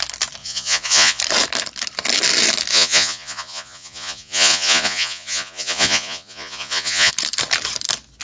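Paper wrapper of a 1995 SkyBox trading-card pack being crinkled and torn open by hand. It makes a dense run of crackles, with a longer, louder tear about two and a half seconds in.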